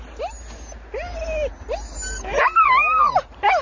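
Siberian huskies in sled harness whining and yipping in short cries that rise and fall in pitch, with a louder, longer whine a little past halfway.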